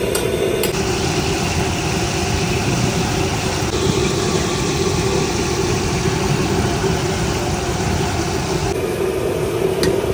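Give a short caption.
Mutton liver and tomatoes sizzling on a large flat steel tawa griddle.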